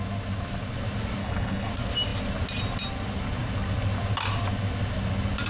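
Metal ladle stirring curry in a metal wok, clinking against the pan about five times, loudest a little after halfway, over a steady low hum.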